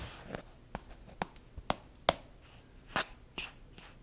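A scoop scraping and knocking inside a metal tin of ground espresso coffee while coffee is scooped out: a run of short, sharp clicks, about two a second.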